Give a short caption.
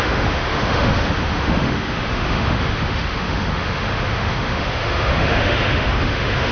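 Wind rushing over the microphone of a moving bicycle, with road traffic going by; a steady, rumbling noise that swells at times.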